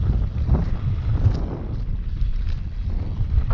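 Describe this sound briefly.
Wind buffeting an action-camera microphone while a Diamondback hardtail mountain bike rides rough singletrack, with a steady low rumble and many short rattles and clicks from the bike over the ground.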